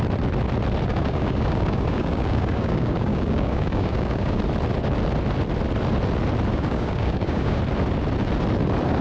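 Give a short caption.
Loud, steady rush of freefall wind buffeting the camera's microphone.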